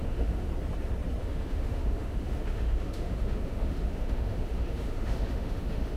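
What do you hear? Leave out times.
Escalator running: a steady low rumble from the moving steps and drive machinery, heard from on board while riding down it, starting abruptly as the steps are boarded.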